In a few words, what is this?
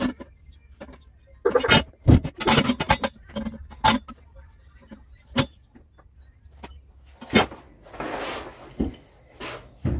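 angle grinder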